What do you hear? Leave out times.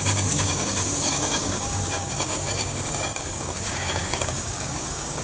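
A hand scraper rasping repeatedly across the bottom of a solid block of rendered beeswax, scraping the bottom layer off the block.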